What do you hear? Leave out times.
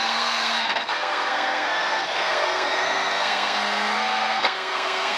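Volvo 740 rally car's engine pulling hard under full throttle, heard from inside the cabin.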